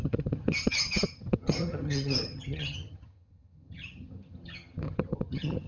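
Cockatiels making short, squeaky chirps in bursts, with sharp clicks and taps from the wire cage. A brief lull falls about halfway through.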